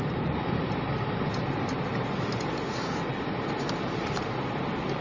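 Steady low rumble of a car driving slowly along a snow-covered road, heard from inside the cabin, with a few faint ticks scattered through it.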